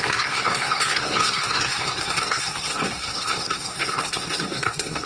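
Eggs frying in hot oil in a steel wok: steady sizzling with a dense crackle of small pops.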